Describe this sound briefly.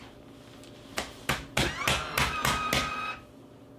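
A FoodSaver vacuum sealer drawing the air out of a bag of pork chops.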